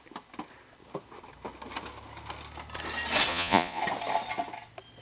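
An old tube TV being stomped and smashed: a string of sharp knocks, cracks and clinks as its cabinet and parts break. The hits come loudest in a cluster about three and a half seconds in.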